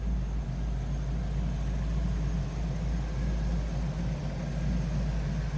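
5.3-litre LS V8 engine idling steadily with an even, low hum.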